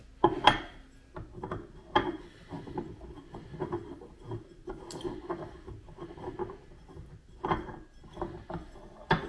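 Light metal clicks, knocks and rubbing from handling an aluminium table-leg mounting plate and fitting it onto the leg's post, with a louder burst of clattering near the end.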